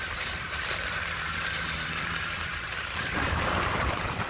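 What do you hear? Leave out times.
Scooter engines running steadily at cruising speed, heard from a moving scooter in a group ride.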